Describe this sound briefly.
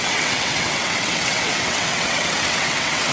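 Canal fountain jet spraying and splashing back onto the water.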